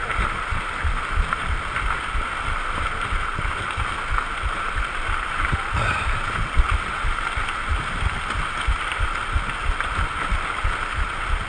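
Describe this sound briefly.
Wind buffeting an action camera's microphone on a mountain bike riding fast down a dirt road, with the rumble and small knocks of the bike and tyres over the rough surface.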